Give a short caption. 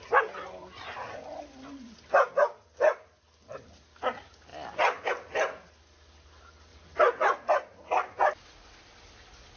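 Husky vocalizing in quick runs of short barks and yips.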